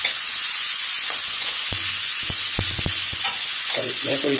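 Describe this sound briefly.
Onions, tomatoes and spices frying in hot oil in a non-stick wok, sizzling steadily, with irregular knocks and scrapes of a spatula stirring them.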